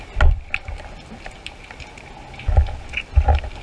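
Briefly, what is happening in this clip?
Underwater sound from a camera mounted on a speargun: scattered clicks and knocks as the gun is handled among rocks, with a low water rumble.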